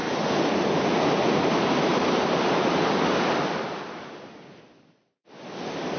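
Loud, steady rushing noise, like breaking surf, that swells in, fades away about four and a half seconds in, then swells up again and cuts off suddenly.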